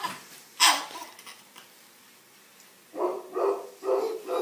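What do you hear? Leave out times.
Baby laughing.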